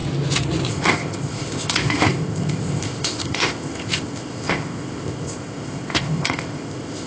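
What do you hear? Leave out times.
Blocks of jaggery being broken up by hand over a stainless steel plate: irregular sharp cracks and crumbling, with small pieces dropping onto the steel.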